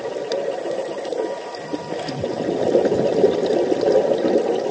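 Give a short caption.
Scuba regulator breathing heard underwater.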